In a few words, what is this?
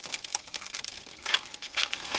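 rustling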